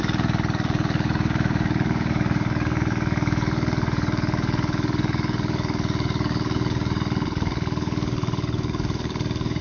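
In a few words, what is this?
hand tractor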